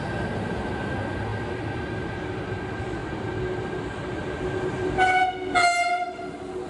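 FS E.405 electric locomotive running away along the platform with a steady faint whine over its running noise. About four and a half seconds in, a train horn gives two short blasts, from the approaching ETR 500 Frecciarossa high-speed train.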